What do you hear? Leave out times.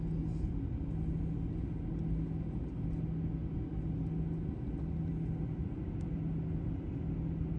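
Cabin noise inside an Airbus A321-212 on the ground before takeoff, its CFM56 turbofans at idle: a steady low rumble with a constant hum.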